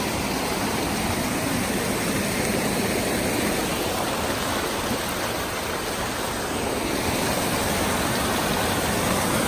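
Mountain stream rushing over rocks in a steady, unbroken wash of water noise.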